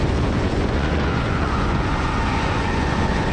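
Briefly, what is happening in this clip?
Go-kart engine running flat out during a race, heard from a camera mounted on the kart.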